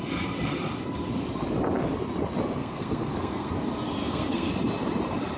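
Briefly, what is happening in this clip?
Alstom Citadis light-rail trams running on street track: a steady rumble of steel wheels on rail.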